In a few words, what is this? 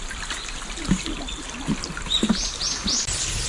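stream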